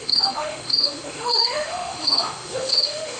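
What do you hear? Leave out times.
A cricket chirping in a steady rhythm.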